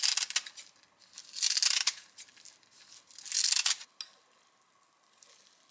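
A crisp sheet of dried roasted seaweed being cut into strips with a knife: three short crackling cuts, about two seconds apart.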